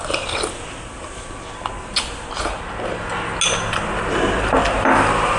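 Close-miked chewing of a mouthful of rice and food, with a few sharp clicks of a metal spoon against a ceramic bowl. A loud breathy sound comes at the very end.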